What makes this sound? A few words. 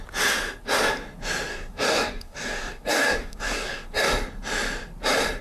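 breathing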